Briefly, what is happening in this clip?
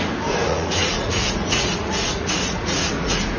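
Aerosol spray paint can spraying.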